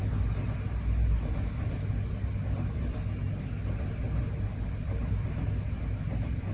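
Low, steady rumble of a shinkansen bullet train running past, together with city traffic, muffled through a hotel window's glass.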